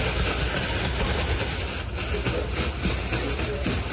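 Thin plastic grocery bag rustling and crinkling right at the microphone as it is handled and shaken, with several sharp crackles in the second half.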